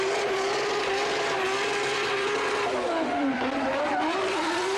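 Drift car's engine running at high revs with its tyres squealing and hissing as it slides sideways. The engine note dips about halfway through, then climbs back.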